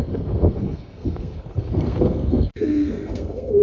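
Domestic pigeon cooing in low, steady notes, starting just after a sudden break about three-quarters of the way in. Before the break there is a rough, muffled rumbling noise.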